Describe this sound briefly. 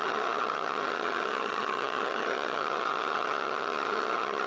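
Metal lathe running with its spindle turning, a steady machine hum with a couple of held tones.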